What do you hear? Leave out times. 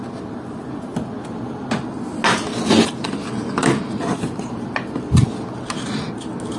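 A few light clicks.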